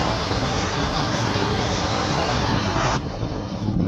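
A steady, dense rush of outdoor background noise that cuts off abruptly a little after three seconds in.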